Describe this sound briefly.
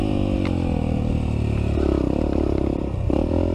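Dirt bike engine revving up and down as it is ridden along a rough trail, heard close from a handlebar-mounted camera. The pitch rises and falls continually with the throttle.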